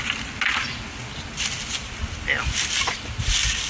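Plastic cling film crinkling and rustling in several short, faint bursts as it is pulled and wrapped around a plant pot. The loudest crackle comes about half a second in.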